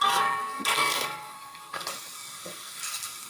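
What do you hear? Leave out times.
A metal spatula knocks and scrapes against a steel wok while pumpkin leaves and white fungus are stir-fried, with sizzling underneath.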